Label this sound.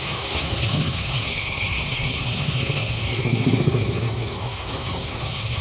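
RC truck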